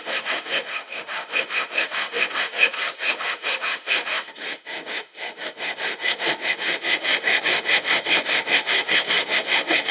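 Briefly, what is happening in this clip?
Hand saw cutting through wood in fast, even back-and-forth strokes.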